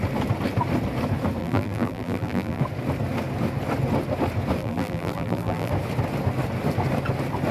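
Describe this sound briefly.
Primary jaw crusher running and crushing rock: a steady mechanical rumble under a dense, continuous crunching and clatter of breaking stone.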